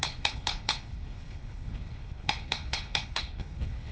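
Copper hammer tapping a dapping punch to flare the end of a tube rivet: four quick light taps, a pause, then five more, each a short metallic tick.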